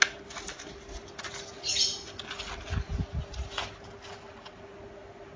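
Scissors snipping through sheets of printed paper, with the paper rustling and being handled: scattered short snips, a brief rustle about two seconds in, then a few soft dull bumps as the sheet is lifted and bent.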